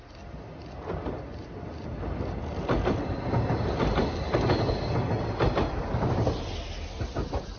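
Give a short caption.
Two-car KiHa 48 diesel railcar train approaching and passing close by on a steel bridge.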